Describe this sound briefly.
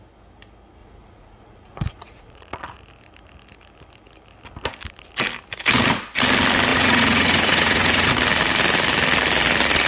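Impact wrench hammering on the front sprocket drive nut of a Yamaha FZ1 to break it loose.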